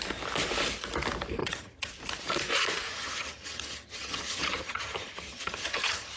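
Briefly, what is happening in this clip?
Thick paper rustling and scraping as a journaling card is slid out of a paper page pocket in a handmade journal and tucked back in, with a few sharper crackles.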